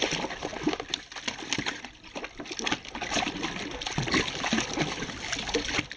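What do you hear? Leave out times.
Jack Russell terrier digging with its front paws in water in a plastic tub: continuous choppy splashing and sloshing, with a few brief lulls.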